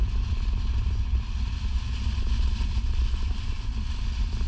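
Steady low rumble of a car driving along a road, heard from inside the cabin: road and engine noise.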